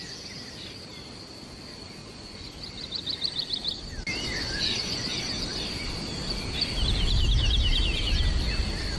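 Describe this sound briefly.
Nature ambience: a steady high-pitched insect trill, pulsing in places.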